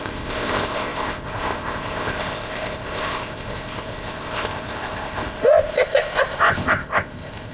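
White honeycomb packing paper rustling and crinkling as it is pulled and unwound by hand from a wrapped plate, a continuous run of small crackles. About five and a half seconds in, a short burst of a woman's voice rises over it.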